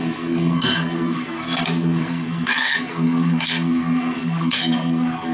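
A metal spoon clinking and scraping against a ceramic plate while someone scoops rice: about five short clinks, roughly one a second.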